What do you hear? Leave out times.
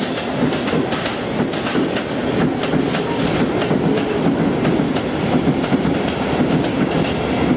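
Freight train hauled by a Siemens Vectron electric locomotive rolling past at close range: a steady, loud rumble of steel wheels with rapid clickety-clack over the rail joints.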